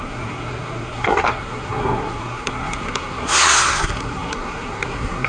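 A Milwaukee cordless power tool runs in a short burst of about half a second, a little past halfway, turning a battery bracket bolt with a 13 mm socket on a long extension. Light clicks and clanks of the socket and extension on metal come before it.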